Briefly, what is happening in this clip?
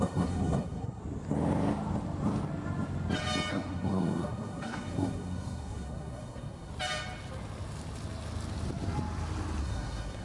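Heavy truck engines passing on a wet road, one rising in pitch as it accelerates.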